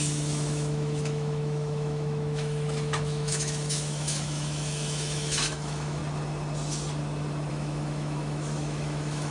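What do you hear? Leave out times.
Kitchen-towel roll packing machine running: a steady motor hum with repeated short hisses of compressed air and sharp clacks from its pneumatic cylinders.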